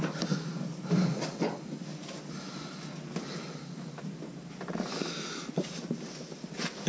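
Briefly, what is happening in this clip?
Handling noise from stored goods being moved: rustling and knocks of boxes and a plastic bin being shifted and set down.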